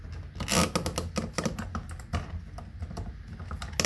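Irregular clicks and taps of a 50-amp range receptacle's plastic body and metal mounting strap being handled while a stiff No. 8 copper wire is pushed and worked into its terminal hole, with a denser cluster of knocks a little under a second in.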